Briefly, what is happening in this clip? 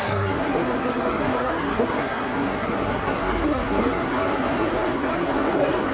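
Steady droning hum with a rushing noise from a machine running in the room.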